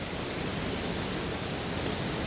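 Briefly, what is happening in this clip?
Small songbirds singing: a busy, irregular run of short, high-pitched chirps and twitters over a faint background hiss.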